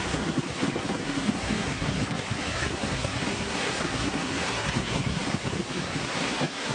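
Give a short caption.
Steady rush of a shallow mountain stream running over pebbles and stones, with wind rumbling on the microphone.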